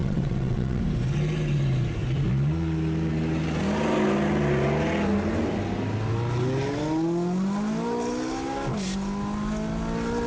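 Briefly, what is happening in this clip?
Supercar engine accelerating through several quick upshifts.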